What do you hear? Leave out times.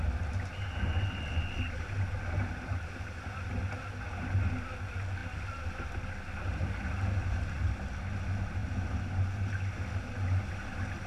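Water rushing and splashing along the hull of a heeled keelboat sailing through chop, under a steady low rumble of wind buffeting the microphone.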